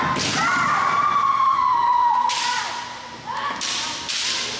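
Kendo match sounds: a fighter's kiai, one long held shout, with sharp cracks and thuds from bamboo shinai strikes and stamping feet on the wooden floor, the first just before the shout and more about two and a half and four seconds in.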